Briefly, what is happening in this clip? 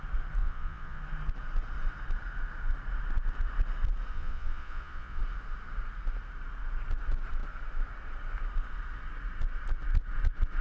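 Steady wind rumble and riding noise on a bicycle-mounted GoPro rolling along a concrete sidewalk, with scattered sharp clicks and knocks from bumps.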